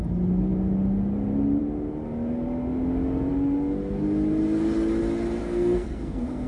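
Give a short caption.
Porsche Boxster S engine through a modified exhaust, loud, its pitch climbing under acceleration and dropping off again several times as the car is driven hard around a race track.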